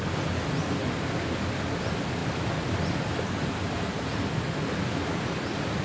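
Fast-flowing river current rushing steadily, a continuous noisy rush of water.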